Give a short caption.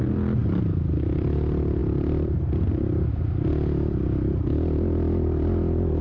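Off-road racing engine under hard, constantly changing throttle on a rough dirt trail, rising and dropping in pitch, with knocks, rattling and scraping of the machine over ruts and roots.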